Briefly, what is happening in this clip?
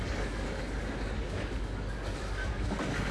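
Railroad tank cars of a slow-moving freight train rolling past, with a steady rumble of steel wheels on the rails.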